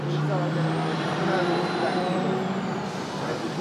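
A passing vehicle: a steady low hum and a faint high whine that rises and then falls over a few seconds, with muffled voices around it.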